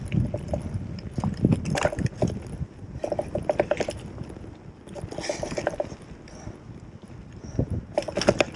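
Gravel bike rattling and clattering over a rough, potholed dirt road, with tyres rumbling on loose gravel. The rattling comes in irregular bursts as the bike hits bumps.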